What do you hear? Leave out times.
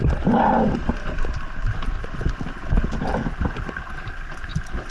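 Underwater sound picked up by an action camera: muffled water noise with irregular knocks and clicks, and several louder rushes of noise.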